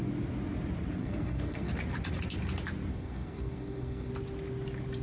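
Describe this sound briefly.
Hands slick with massage oil rubbing together and smearing oil.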